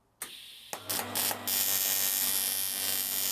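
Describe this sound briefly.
AC TIG welding arc buzzing steadily while filling a small hole in a cast aluminium motorcycle crankcase.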